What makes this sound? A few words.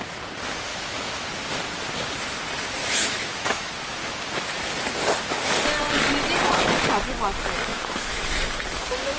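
stream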